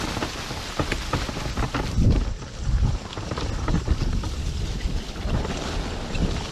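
Low rumble of mountainboard tyres rolling fast over a rough, wet dirt trail, with wind buffeting the microphone. Scattered knocks from bumps, the loudest a thump a little over two seconds in.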